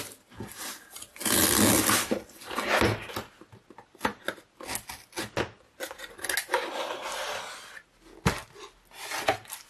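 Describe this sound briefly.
A cardboard mailer box being handled and cut open with scissors: a run of irregular scrapes, rubs and sharp clicks.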